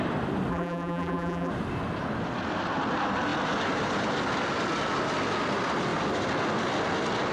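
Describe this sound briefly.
Two Sukhoi Su-30MK2 fighters' twin AL-31F turbofan jet engines running loud as the jets fly past in formation, a steady dense roar of jet noise.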